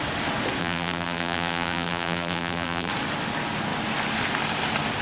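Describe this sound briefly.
A steady hiss over the faint low hum of the heavy-haulage lorry's diesel engine as it slowly moves the low-loader.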